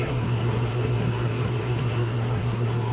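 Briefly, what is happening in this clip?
Fishing boat's engine running steadily under way: a loud, constant low drone with a hum, over a wash of wind and water noise.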